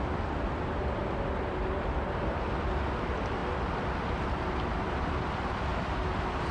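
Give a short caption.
River water rushing steadily over a low weir.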